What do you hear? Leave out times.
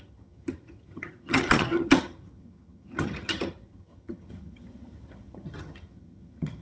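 Aeron office chair's plastic seat and frame parts handled and fitted together.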